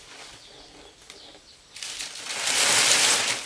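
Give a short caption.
Fan-palm fronds rustling and crackling, with scattered light clicks and knocks, as they are handled and laid onto a bamboo roof frame.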